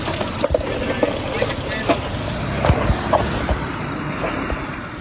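A Volkswagen Beetle's engine running close by, a steady low rumble that fades over the last second or two. Several sharp knocks from the phone being handled sit over it.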